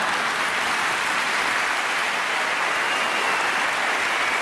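Large theatre audience applauding steadily at the end of a stand-up comedy routine.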